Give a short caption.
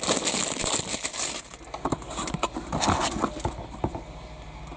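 Fingers handling a small cardboard collector's box, with repeated taps, clicks and scrapes on the card.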